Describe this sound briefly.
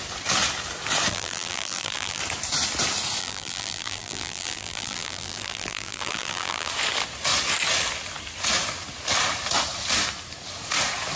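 Irregular crunching and rustling of dry leaves and cut brush, with footsteps through the dry undergrowth.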